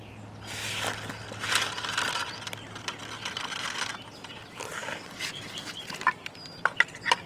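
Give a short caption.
Plastic toy trucks rolling and being pushed over rough pebbly concrete: irregular scraping and gritty crunching of the wheels, with plastic clicks and knocks from the toys and small bins being handled.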